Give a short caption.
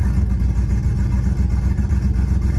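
Chevrolet Silverado 5.3-litre V8 idling steadily after a cold start, heard through a Carven TR series muffler.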